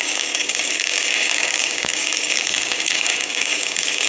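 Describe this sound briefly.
Stick-welding arc crackling steadily as a 4 mm electrode burns at about 160 A on an Arc200 inverter welder, with a few sharper pops along the way.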